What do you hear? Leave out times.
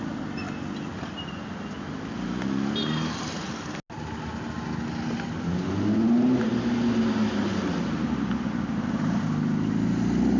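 Honda CBR1000RR Fireblade's inline-four engine through an SC Project aftermarket exhaust, ridden in traffic, its pitch rising and falling repeatedly as it revs up and changes gear. After a cut, it runs more steadily, with a brief high beep.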